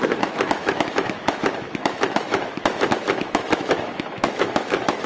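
Aerial fireworks shells bursting overhead in quick succession: a dense run of sharp bangs and crackling pops, several a second.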